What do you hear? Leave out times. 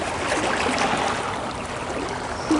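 Small waves washing steadily against a rocky shoreline.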